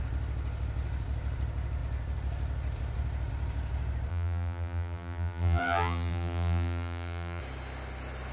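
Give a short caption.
Wood-Mizer portable bandsaw mill's engine idling with a low rumble.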